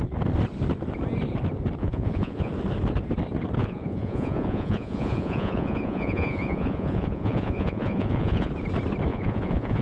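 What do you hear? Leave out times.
Wind buffeting the microphone on a moving boat, over steady engine and water noise.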